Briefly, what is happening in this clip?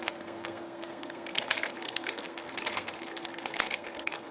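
Square-1 puzzle turned by hand.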